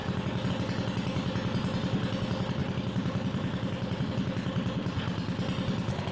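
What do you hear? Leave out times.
Built Tillotson 212 single-cylinder four-stroke engine.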